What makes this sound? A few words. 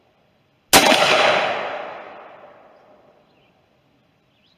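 rifle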